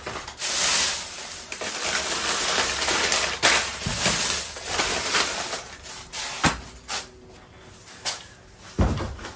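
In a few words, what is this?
paper bag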